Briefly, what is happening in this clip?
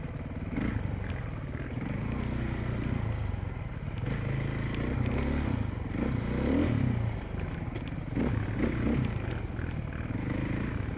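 KTM 450 dirt bike's four-stroke single-cylinder engine running on a trail ride, revs rising and falling, with clatter and a few sharp knocks.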